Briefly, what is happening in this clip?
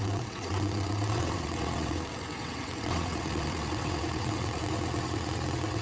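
Vehicle engine running, in three stretches split by abrupt cuts.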